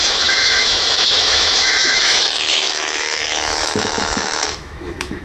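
AM radio static hissing from a small portable radio's speaker tuned to 1110 kHz, with two faint short tone bursts buried in it. The hiss cuts off abruptly about four and a half seconds in, followed by a click.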